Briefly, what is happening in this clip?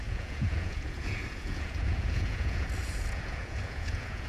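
Wind rumbling and buffeting on the microphone.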